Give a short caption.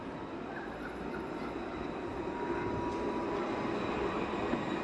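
Alstom Citadis low-floor tram running past on its track, a steady rolling and motor noise.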